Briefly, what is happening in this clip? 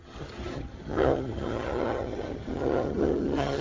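Fenced rabbet plane cutting a cross-grain rabbet along the edge of a wooden door frame: a short stroke.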